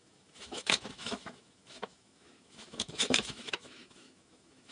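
Mechanical drafting pencil lead scratching across drafting paper in short strokes, in quiet bursts about two seconds apart.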